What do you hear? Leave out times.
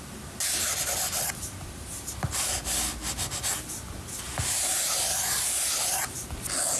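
A stylus nib rubbing and scratching across an iPad screen in drawing strokes, faint, with stretches of longer strokes.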